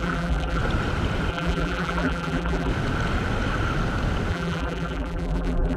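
River water rushing over a shallow riffle: a steady, even rush that eases a little near the end.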